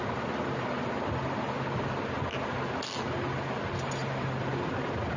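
A steady low hum, like a running fan, under a few light clicks of handling. The sharpest click, about two and a half seconds in, fits the metal coin being set down on the tiled floor.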